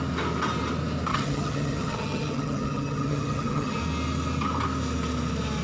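Diesel engine of a JCB crawler excavator running steadily under load, with a steady whine over the engine hum. A few short cracks sound in the first second and a half and again about four and a half seconds in.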